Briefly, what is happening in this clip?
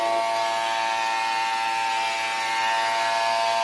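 WEN benchtop thickness planer running under load.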